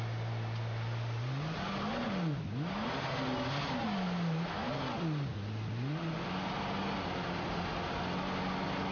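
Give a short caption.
Small aluminium jet boat's 300 Ultra engine.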